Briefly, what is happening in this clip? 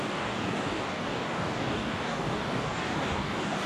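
Fast river rapids rushing over boulders: a steady, even roar of white water.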